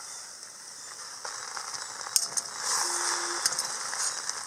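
Spatula scraping and tossing fried rice around a large wok, with sharp clinks of the spatula against the pan. It grows louder about three seconds in.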